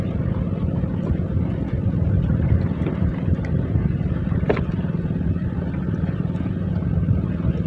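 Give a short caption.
Small fishing boat's engine running steadily at trolling speed, a constant low drone.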